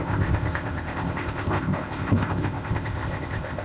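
Small fishing boat's engine idling steadily, with a single knock about two seconds in.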